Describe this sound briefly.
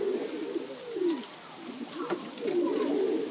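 A flock of Macedonian dunek pigeons cooing, with many low coos overlapping continuously.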